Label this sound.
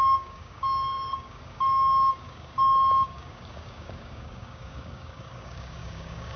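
van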